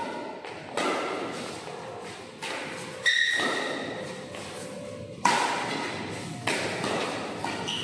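Badminton rally in a large echoing hall: rackets striking the shuttlecock with sharp hits at irregular intervals, the loudest about two and a half and five seconds in. A brief high squeak comes just after two and a half seconds in.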